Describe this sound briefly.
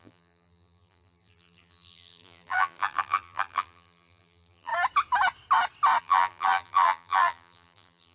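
Hen turkey yelps on a hunter's turkey call.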